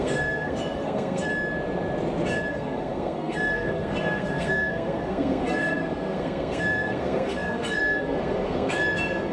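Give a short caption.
Running H0 model railway layout: a steady high ringing tone, broken now and then.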